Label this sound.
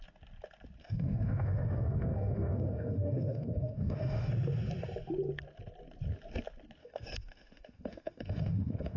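scuba bubbles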